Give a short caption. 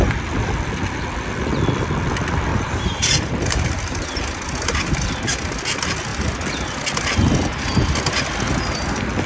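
Bicycle riding noise: irregular wind and road rumble on the handlebar-mounted microphone, with intermittent short high squeaks.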